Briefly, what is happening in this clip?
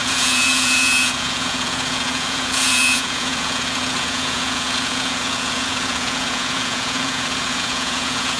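Electric angle grinder fitted with a sanding disc running steadily, with about seven louder bursts of scratchy sanding as a small wooden piece is pressed against the spinning disc.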